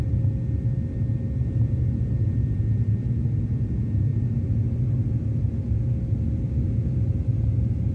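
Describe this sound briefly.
Boeing 737 jet engines at climb thrust heard from inside the cabin: a loud, steady low rumble with a faint steady whine above it.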